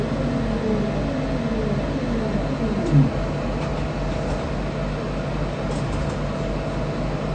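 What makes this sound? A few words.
electric train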